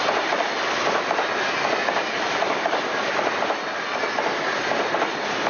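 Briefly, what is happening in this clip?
Amtrak AEM-7 electric locomotive and its Amfleet coaches on a Northeast Regional train passing at speed.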